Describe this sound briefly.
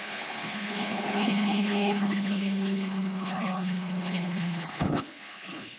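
Small handheld rotary tool with a thin, sharp drill bit running with a steady motor hum while drilling holes through a hard plastic turntable dust cover under light pressure. It is louder during two stretches of drilling.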